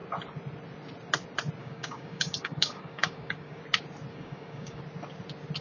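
Light, irregular clicks and taps of a small screwdriver and fingers working the battery screws inside an open aluminium unibody MacBook Pro. The clicks come thickest in the first four seconds and thin out after.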